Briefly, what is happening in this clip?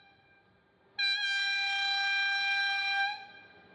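Electric locomotive horn sounding three blasts.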